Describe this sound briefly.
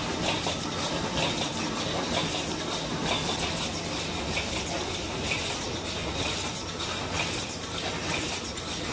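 Automatic welded wire mesh machine running, its resistance-welding heads firing in a regular rhythm over a steady hissing mechanical noise as the mesh is fed through.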